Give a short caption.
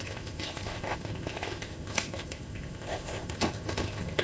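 Clear plastic packaging being handled and pried at by hand.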